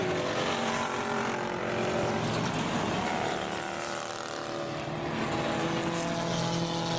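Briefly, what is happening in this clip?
Several stock-bodied enduro race cars running around a short oval track, their engines overlapping and rising and falling in pitch as they accelerate, lift off and pass.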